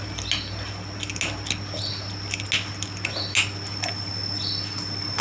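A cat crunching small pieces of dry food, four sharp crunches in the first few seconds, the last two loudest, over a faint steady hum.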